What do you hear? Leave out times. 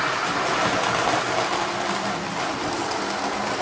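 Lionel postwar toy trains running on three-rail metal track: a continuous rumble and rattle of small metal wheels on the rails, rising and falling in level as the cars pass.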